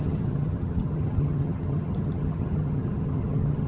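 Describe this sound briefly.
Steady low rumble of a car on the move: engine and road noise, with no change in pace.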